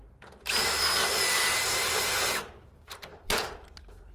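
Cordless drill running for about two seconds, drilling out a hinge hole through the sheet-metal door jamb, followed by a single sharp snap, a pop rivet being set.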